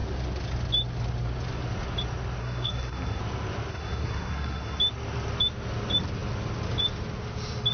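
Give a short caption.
Truck engine running while driving, heard from inside the cab, with a steady low rumble and road noise.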